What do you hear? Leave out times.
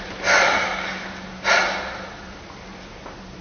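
Beatboxing in a small room.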